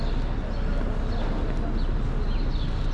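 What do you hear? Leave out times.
Small birds chirping in short, high calls, scattered throughout, over a steady low rumble of outdoor ambience.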